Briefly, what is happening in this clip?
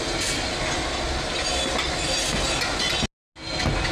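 Steady rumbling noise in a sand-casting foundry.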